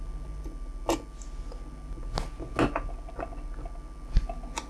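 A few sharp, faint clicks and ticks from a small screwdriver driving a tiny screw into a plastic scale-model supercharger housing, with one soft knock near the end.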